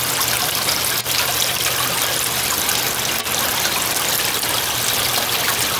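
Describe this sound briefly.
Small tiered garden fountain: water pouring from bowl to bowl and trickling and splashing into the basin below, a steady even trickle.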